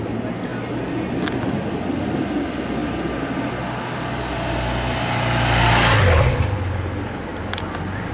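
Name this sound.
motorcycle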